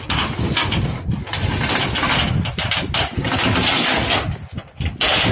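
Heavy steel mooring chains being hauled up by a crane over a steel pontoon deck: links clanking and rattling against metal over a running motor. The noise dips briefly about four and a half seconds in.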